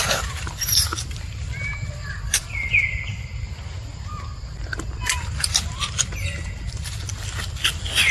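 Young macaques giving several short, high squeaky calls that drop in pitch and then level off, the clearest about two and a half seconds in and near the end. Scattered sharp clicks and rustles come in between, the loudest a little past halfway.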